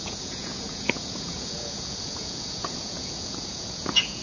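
Tennis rally on an outdoor hard court: sharp knocks of the ball off racket and court, one about a second in, a faint one near the middle, and two in quick succession near the end as the near player strikes a forehand. A steady high insect drone runs underneath.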